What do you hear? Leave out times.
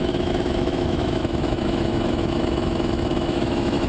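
Honda ATC250R three-wheeler's two-stroke single-cylinder engine running at steady revs.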